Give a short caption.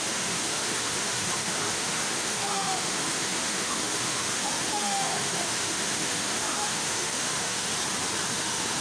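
Waterfall pouring down a rock face into a pool: a steady, unbroken rush of falling water.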